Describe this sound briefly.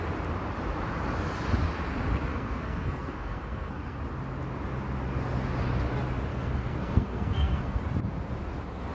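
Street traffic noise of passing cars.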